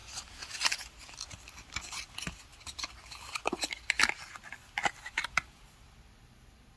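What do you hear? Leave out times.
A small cardboard lipstick box being handled and opened and the lipstick pulled out of its clear plastic wrapper: a run of light clicks, scrapes and crinkles.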